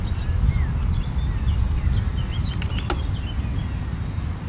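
Wind rumbling on the microphone with small birds chirping faintly, and a single sharp click about three seconds in.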